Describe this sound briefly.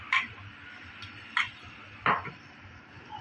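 Oil in a kadai deep-frying batter-coated dumplings: a faint sizzle with a few sharp pops and crackles.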